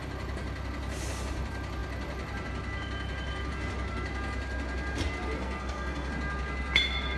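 Fire engine's diesel engine idling with a steady low rumble, amid street crowd noise. A sharp knock sounds about six and a half seconds in, and faint steady high tones come in over the second half.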